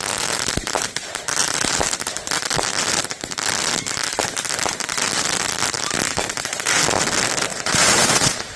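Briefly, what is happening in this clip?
Consumer aerial fireworks going off.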